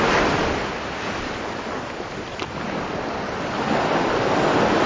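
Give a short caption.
Sea surf washing onto a beach.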